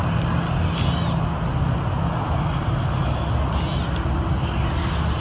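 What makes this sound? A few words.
bird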